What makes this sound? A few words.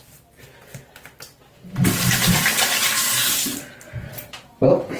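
water tap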